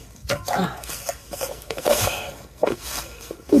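A string of short rustles and light knocks from footsteps and movement in dry fallen leaves, with faint muffled speech in the background.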